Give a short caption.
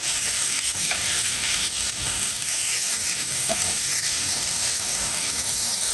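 Skewered squid and sausages sizzling on a hot flat-top griddle: a steady frying hiss.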